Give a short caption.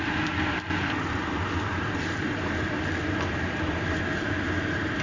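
Fried rice sizzling in a nonstick pan as a wooden spatula stirs and scrapes through it, over a steady hum from the electric cooktop, with small irregular scraping clicks.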